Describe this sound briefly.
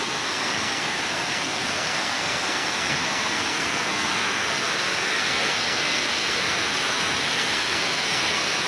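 Fast mountain river rushing over boulders in white-water rapids, a steady wash of water noise.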